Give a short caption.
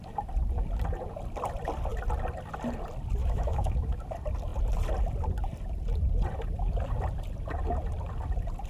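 Sea water lapping and splashing against the hull of a small outrigger banka, with an uneven low rumble of wind on the microphone.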